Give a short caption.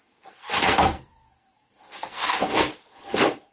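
A karate practitioner performing a Goju-ryu kata.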